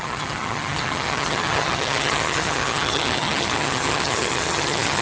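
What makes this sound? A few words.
road traffic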